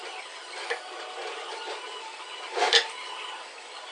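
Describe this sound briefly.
A few sharp wooden knocks and clicks as a small wooden frame is handled, shifted and turned over on a workbench while oil is wiped into it with a rag.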